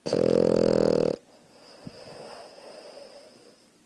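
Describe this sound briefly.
A sleeping French bulldog–Boston terrier mix puppy snoring.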